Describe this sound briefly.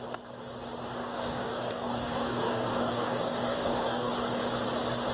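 Steady hum and hiss of aquarium air pumps and filters running, broken by a few brief dips and restarts.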